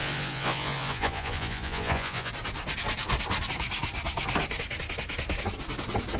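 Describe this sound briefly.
Gloved hand scrubbing foam into a fabric car seat.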